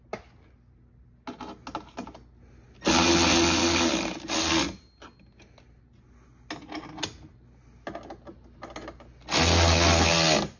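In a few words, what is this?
power driver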